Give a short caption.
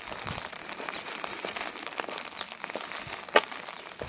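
Light rain falling steadily, a soft even hiss dotted with small ticks of drops.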